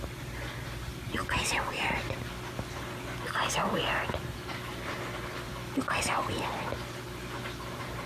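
A person whispering in three short bursts, with a few faint clicks between.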